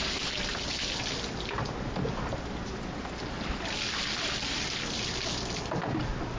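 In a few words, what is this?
running water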